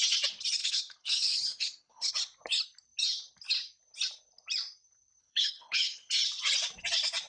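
Baby monkey screaming in a rapid run of high shrieks, with a short break about five seconds in: the distress cries of a small monkey being attacked by another monkey.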